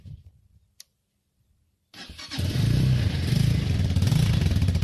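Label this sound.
motorcycle engine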